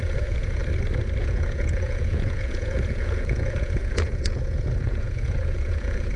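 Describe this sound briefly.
Steady rumble of wind on the microphone and tyre noise from a mountain bike being ridden, with a few sharp clicks from the bike.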